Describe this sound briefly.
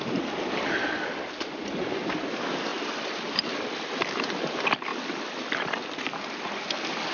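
Lake water lapping and washing steadily, with wind on the microphone and a few faint clicks.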